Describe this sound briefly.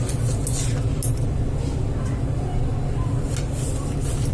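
Kitchen knife cutting a slab of set barfi on a wooden chopping board: scattered light clicks and taps of the blade on the board.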